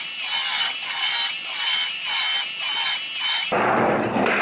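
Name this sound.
power saw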